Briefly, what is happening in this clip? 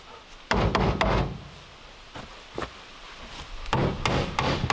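Wood knocking and clattering: pieces of wood struck and handled against the plank woodshed.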